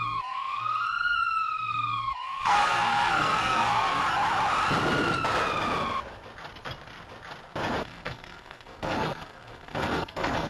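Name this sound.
siren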